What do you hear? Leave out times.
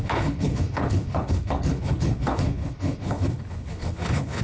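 Hand tools cutting wood: a plane, a flush-cut saw and a chisel, in long runs of fast, even strokes with short pauses.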